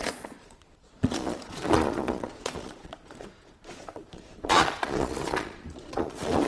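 Cardboard toy box and its clear plastic packaging being handled and pulled open: rustling, crinkling and scraping in two longer spells, with a single thunk about a second in.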